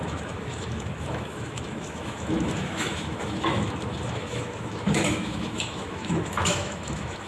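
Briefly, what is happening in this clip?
Chicken breast and sliced onions sizzling in a frying pan, a steady crackling hiss.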